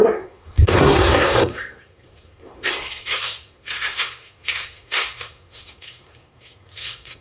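A kitchen knife scraping the papery skin off a red onion: a string of short, dry scrapes about twice a second. Before them, near the start, a brief rush of water from the sink tap.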